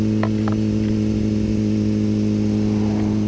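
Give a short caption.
Sport motorcycle engine idling steadily.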